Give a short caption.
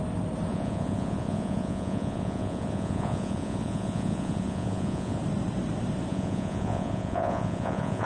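Hitachi ZX140W-5B wheeled excavator's diesel engine running steadily while the boom, arm and bucket are worked and the upper structure swings. A few short clanks come through.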